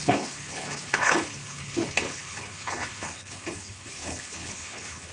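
Perforated metal spatula stirring and scraping fenugreek leaves and masala around a pan, in short irregular strokes, over a faint sizzle of frying on a low flame.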